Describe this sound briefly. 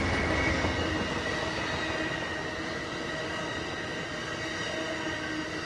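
Amtrak passenger train with two diesel locomotives approaching and passing.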